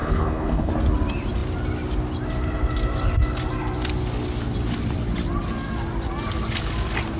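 Pruning shears snipping tea-bush branches: several sharp clicks, the loudest a little before halfway, over birds calling in the background.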